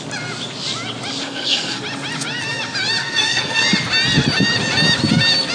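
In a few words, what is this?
birds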